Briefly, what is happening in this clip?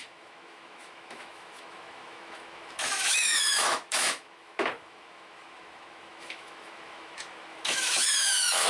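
DeWalt cordless impact driver sinking deck screws into pine seat slats.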